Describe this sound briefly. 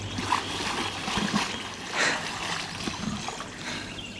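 Water sloshing and splashing around the legs of a person wading in chest waders through a shallow river.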